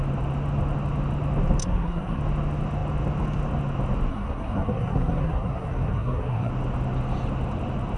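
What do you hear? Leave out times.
Vehicle driving at highway speed: steady road and engine noise, with a low engine drone that shifts pitch a few times.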